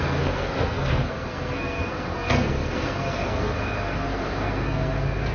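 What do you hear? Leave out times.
Farm tractor running inside the barn as its front loader sets a straw bale down.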